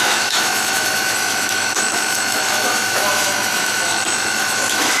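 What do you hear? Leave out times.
Steady high electrical whine from kitchen equipment, with scattered light clicks and knocks of hands and dough on a stainless steel worktable.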